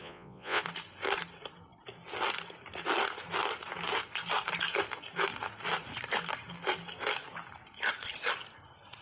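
Close-miked chewing of matcha-powdered ice: rapid, irregular crunching and cracking between the teeth, with a fresh bite into an ice piece near the end.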